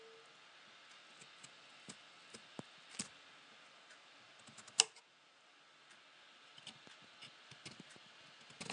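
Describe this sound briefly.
Knife cutting through a cucumber on a countertop: scattered sharp clicks and knocks of the blade.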